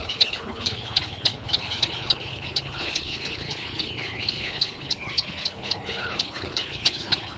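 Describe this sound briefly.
Black-crowned night heron nestlings begging: a rapid, steady ticking chatter of sharp clicks, with a few faint short squeaky calls.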